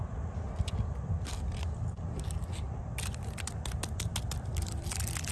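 Cellophane lollipop wrapper crinkling and crackling in the hands: a few scattered clicks at first, then a dense run of crackles from about halfway on, over a low steady rumble.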